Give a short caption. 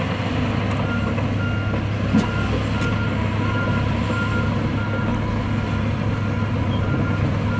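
Diesel engines of a bulldozer, wheel loader and dump trucks running at a fill site.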